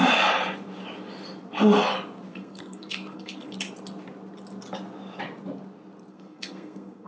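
A person huffing out two heavy breaths through the mouth, about a second and a half apart, then faint wet mouth clicks and smacks, his mouth burning from extremely spicy fire noodles he is struggling to swallow.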